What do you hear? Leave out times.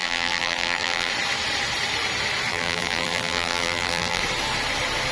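Band sawmill cutting through a teak log: a steady high tone from the running blade and machine over a constant hiss of sawing.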